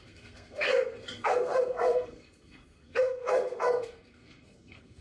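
A dog barking: four loud barks in two pairs, the first pair about a second in and the second about three seconds in.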